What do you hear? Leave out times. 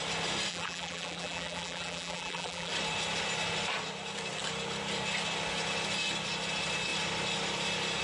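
DR K34 kinetic log splitter running: its gas engine runs steadily, spinning the belt-driven flywheels. Logs are split at intervals, and the engine note dips briefly at several points.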